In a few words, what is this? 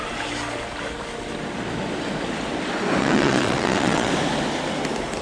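ocean waves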